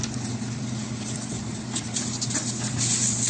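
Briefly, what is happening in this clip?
Steady low electrical hum, with a few faint clicks and light rustles.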